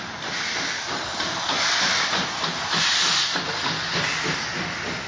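PKP Pt47 steam locomotive moving past close by, hissing steam. The hiss is loudest in the middle, over the rumble of the train rolling along the rails.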